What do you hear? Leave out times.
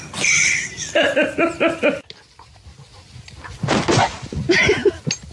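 A dog's voice.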